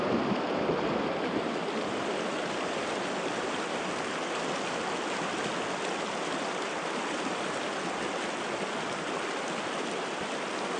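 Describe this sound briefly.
Steady rush of a mountain river's current flowing over rocks.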